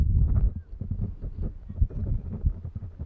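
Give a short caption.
Strong, gusty wind buffeting the microphone.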